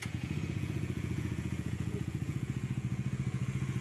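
Bajaj Dominar 400's single-cylinder engine just started, catching in the first moment and settling into a steady idle with an even, rapid pulsing.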